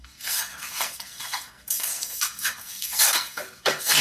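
Toothbrush packaging being handled and opened by hand: a string of short, irregular rustles and scrapes.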